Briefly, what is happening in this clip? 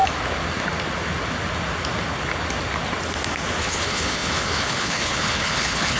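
Steady rain falling on grass, with scattered sharp drop ticks.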